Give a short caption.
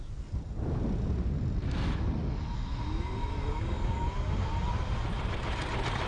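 Wind rushing over the microphone and road noise from a home-built electric motorcycle under way.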